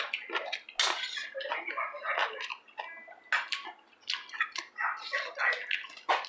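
Spoons clinking and scraping against ceramic bowls during a meal: a run of irregular light clicks, with one sharper clink about half a second in.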